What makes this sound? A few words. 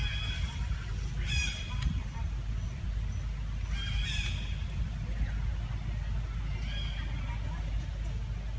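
monkey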